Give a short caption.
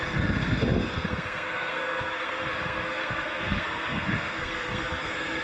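Gauge 1 model Class 66 diesel locomotive under radio control, its sound system giving a steady diesel engine drone as it pushes a snow plough through drifts.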